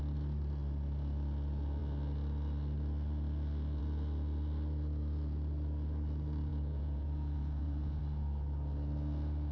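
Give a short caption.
Small Mercury outboard motor running steadily under way, pushing a small open boat along at speed.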